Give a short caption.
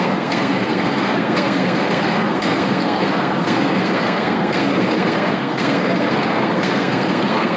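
800-ton blanking press running a slap die at 56 strokes per minute.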